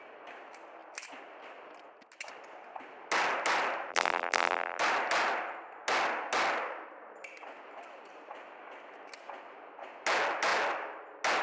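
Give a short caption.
A shot timer gives a short start beep.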